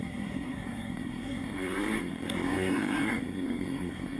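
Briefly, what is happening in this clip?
Dirt bike engine running under way on a dirt track, its pitch climbing and falling again and again as the rider accelerates and backs off.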